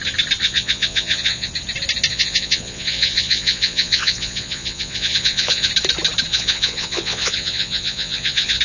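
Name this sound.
insects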